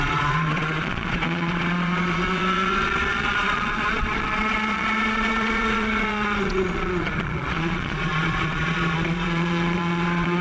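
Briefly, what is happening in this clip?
Two-stroke Yamaha KT100 kart engine heard onboard at racing speed. Its pitch climbs steadily along each straight and drops sharply as the kart brakes for each corner, several times over.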